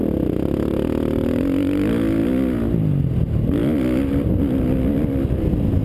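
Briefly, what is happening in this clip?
Motocross bike engine at full race pace, heard from the rider's helmet camera, its pitch rising and falling again and again as the throttle is opened and shut through the corners and jumps of a rough dirt track.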